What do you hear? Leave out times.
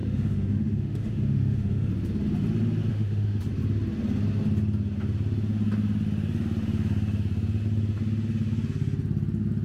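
Several motorcycle and scooter engines idling together in a steady, low drone, echoing off the rock.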